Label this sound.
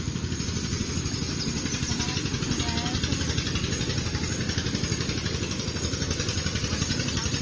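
engine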